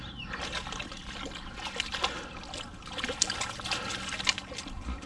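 Water trickling and lapping, with many small irregular clicks and splashes.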